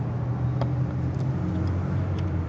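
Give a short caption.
Steady low rumble of motor traffic, with scattered light clicks and taps of a screwdriver working at the plastic motor-mount bushings.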